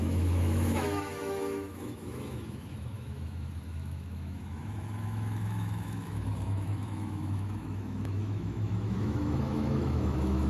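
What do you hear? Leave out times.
Monster truck engine revving hard over and over, its pitch climbing and falling with each stab of the throttle as the truck drives the dirt course.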